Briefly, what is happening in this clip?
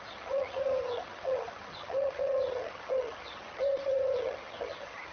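Birds calling outdoors.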